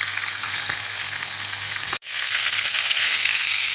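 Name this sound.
frying food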